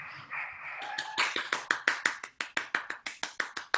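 A person clapping hands in quick, even claps, about six or seven a second, starting about a second in after a brief noisy sound.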